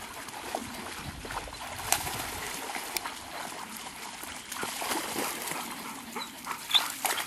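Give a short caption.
Groenendael dogs swimming.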